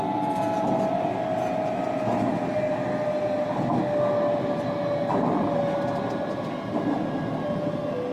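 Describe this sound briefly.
Running sound of a 305 series electric train heard inside a motor car, with wheel and rail noise. The traction motor whine falls steadily in pitch as the train slows.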